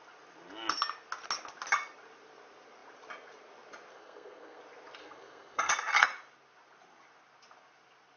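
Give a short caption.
Churros frying in hot oil, a faint crackling sizzle with scattered ticks.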